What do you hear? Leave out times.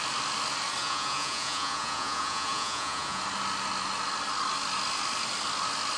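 Small handheld hair dryer running steadily, blowing wet acrylic pouring paint across a canvas.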